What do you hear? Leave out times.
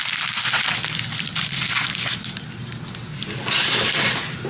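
Plastic wrapping crinkling as bagged jars of glitter are handled and set down.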